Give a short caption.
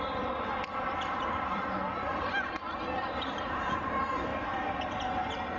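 Volleyball rally in a big, echoing hall: a steady din of many voices from players and spectators, with a few sharp pops of the ball being struck and short shoe squeaks on the court floor.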